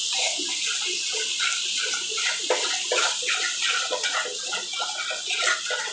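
Thick masala paste sizzling in a nonstick pan as a spatula stirs and scrapes it: a steady frying hiss with repeated short scraping strokes.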